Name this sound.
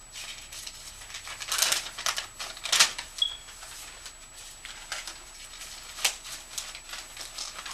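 paper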